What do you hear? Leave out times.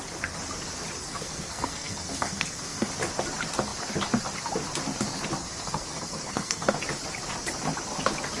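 Heavy typhoon rain pouring steadily onto a garden, with runoff streaming over gravel and soil. Many sharp drop impacts tick throughout.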